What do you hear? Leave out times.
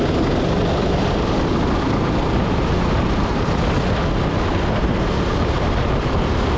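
Onboard sound of a go-kart driven at racing speed: its engine running steadily under load, mixed with wind buffeting the microphone, loud and unbroken.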